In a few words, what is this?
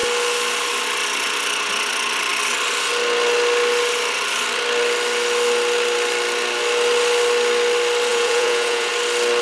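milling machine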